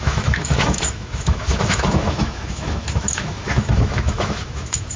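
Morkie puppy scrambling about after its own tail: faint, irregular soft taps and scuffles of its paws, with a few light high jingles.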